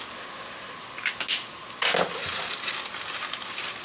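Thin paper napkin being picked up and handled, giving two brief soft rustles about one and a half and two seconds in, over low room tone.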